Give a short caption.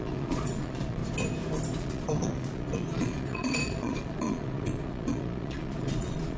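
Metal forks clinking and scraping against bowls as two people eat noodles, in scattered light clinks, over a steady low hum.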